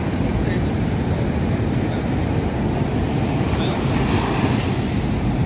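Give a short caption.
Rough cyclone surf breaking and rushing in, with wind buffeting the microphone in a steady, heavy rumble.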